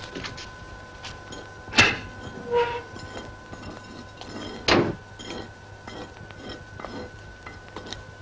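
Knocks, clicks and a scrape as a tiled stove's small metal door is opened and handled. A loud knock comes about one and a half seconds in and another about four and a half seconds in, with a short squeak just after the first, over a steady hum.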